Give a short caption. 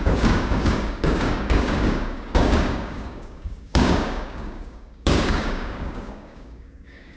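Gloved punches thudding on a Century Wavemaster freestanding heavy bag, first a rapid string of hits.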